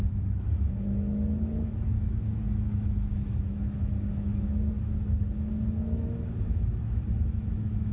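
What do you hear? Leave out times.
Audi quattro car driven at a steady pace on a snowy road: a steady engine drone over a continuous low road rumble.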